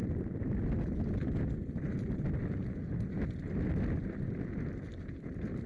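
Mountain bike descending a loose, stony trail: tyres rumbling and clattering over rocks, with a steady stream of small knocks and rattles from the bike.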